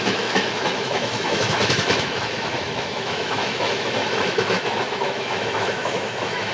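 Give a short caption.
An Indian Railways express of LHB coaches passing close on the adjacent track, heard from the open doorway of a moving train: a steady rush with rhythmic wheel clatter.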